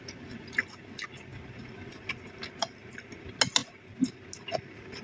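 Eating sounds: faint, scattered clicks and crunches of chewing raw cucumber, with a metal spoon scraping and tapping a plate.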